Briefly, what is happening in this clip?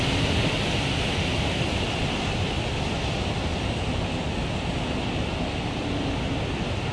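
Ocean surf breaking and washing onto a beach, a steady roar of waves, with wind rumbling on the microphone.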